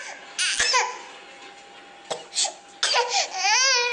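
A baby's put-on crying in bursts: a short wail near the start, then a pause, then a long high wail that rises and falls near the end. A single sharp knock comes just before a second in.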